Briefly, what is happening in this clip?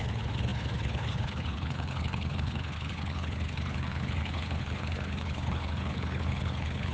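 North American T-28B Trojan's Wright R-1820 nine-cylinder radial engine idling steadily, propeller turning, while the aircraft taxis.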